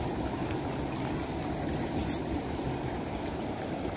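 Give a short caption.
Shallow river water flowing steadily over stones, a faint even rush.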